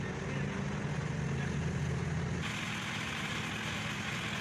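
Diesel engine of a Kato truck-mounted crane running steadily with a low hum. About halfway through the sound changes abruptly to a hissier engine noise without the low hum.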